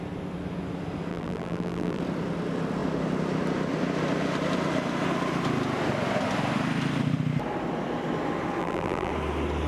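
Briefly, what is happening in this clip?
Heavy diesel buses and trucks passing on a highway.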